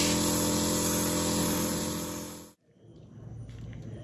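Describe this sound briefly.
Gravity-feed airbrush spraying primer onto a plastic model car body.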